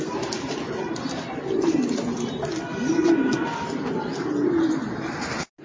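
Domestic fancy pigeons cooing: a series of about four low, rising-and-falling coo phrases, each roughly a second or more apart. The sound drops out for a moment near the end.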